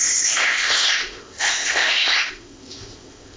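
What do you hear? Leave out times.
Aerosol can of shaving foam sprayed into a wooden bowl close to the microphone, in a series of short spurts.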